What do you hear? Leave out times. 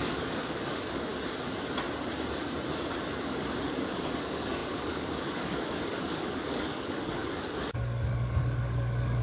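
Sugarcane tramway bins rolling past on narrow-gauge rails, a steady rolling rumble of steel wheels on track.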